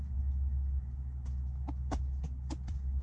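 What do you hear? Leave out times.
Footsteps on dry fallen leaves.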